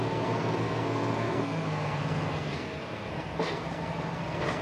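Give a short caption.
Moving diesel passenger train heard from on board.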